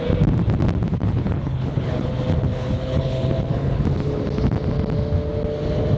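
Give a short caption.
Two Porsche 911 GT3 RS cars with naturally aspirated flat-six engines running at a steady, moderate pitch as they drive close past one after the other.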